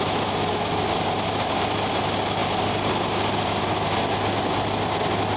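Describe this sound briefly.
Fendt tractor running steadily under load, driving a front-mounted PTO snow blower that throws oilseed rape through its chute: a constant engine drone with a steady whine over a dense hiss.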